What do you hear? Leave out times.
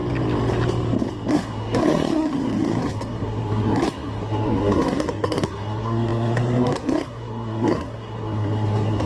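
Suzuki RM125 two-stroke dirt bike engine on the trail, revving up and falling off again and again as the throttle is opened and shut through the gears. Rattles and knocks from the bike run through it.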